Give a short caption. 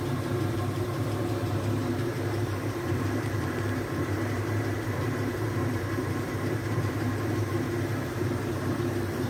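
GMC CCKW truck's 270 cubic-inch straight-six petrol engine idling steadily, with an even hum at one constant speed.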